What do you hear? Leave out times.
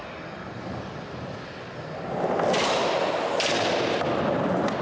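Skateboard wheels rolling over concrete and wooden ramps in a large indoor skatepark, with several sharp clacks and thuds of the board popping and landing tricks.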